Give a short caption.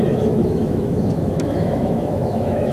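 Steady low roar of a jet warplane's engines overhead during an airstrike, with no sharp blast.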